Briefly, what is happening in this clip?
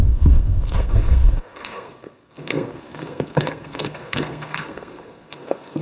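Spatula stirring chocolate muffin batter in a metal bowl.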